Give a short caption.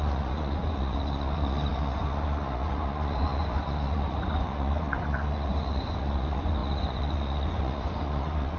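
Steady low rumble of distant traffic.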